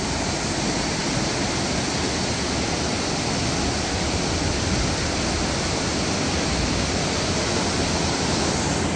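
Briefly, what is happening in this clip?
Fast river running over rocks in white-water rapids, a steady rushing that grows louder and brighter as it draws closer.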